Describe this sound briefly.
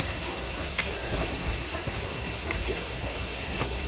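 Steady rushing of river water, with wind buffeting the microphone and a few sharp clicks.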